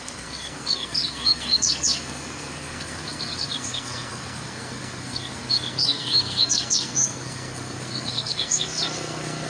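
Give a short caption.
Double-collared seedeater (coleiro) singing.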